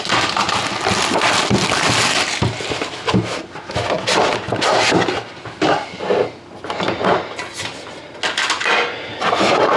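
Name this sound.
card box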